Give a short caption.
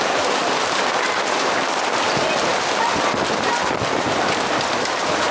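Hail and rain falling on asphalt, wooden tables and stall canopies: a steady, dense hiss of countless small impacts.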